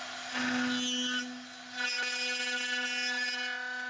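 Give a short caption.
Aluminium-profile CNC milling machine's spindle running with a steady hum.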